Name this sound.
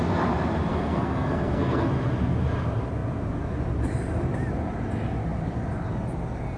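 jet engine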